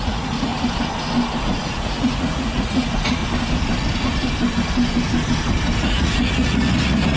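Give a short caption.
Talyllyn Railway steam locomotive No. 7 Tom Rolt approaching with its narrow-gauge train.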